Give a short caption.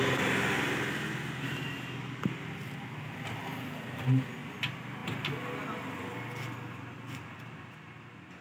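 Road traffic passing.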